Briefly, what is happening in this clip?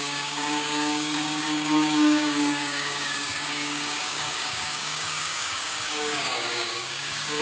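Handheld electric power tool running steadily against the rusty metal of a tricycle sidecar, a scraping hiss over the motor's hum as it cleans off rust.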